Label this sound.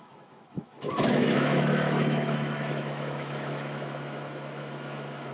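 generator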